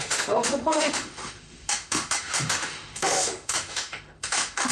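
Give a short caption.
Steel drywall knife scraping across a sheetrock ceiling patch as joint compound is spread and feathered, in a quick series of short, irregular strokes.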